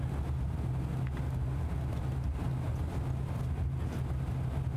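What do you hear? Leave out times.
Cabin noise of an ATR 72-500 taxiing after landing: its twin Pratt & Whitney Canada PW127 turboprops and propellers running with a loud, steady low hum.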